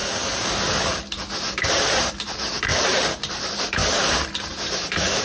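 Carpet grooming rake dragged back and forth through carpet pile, a rough rubbing rasp in repeated strokes with short breaks between them.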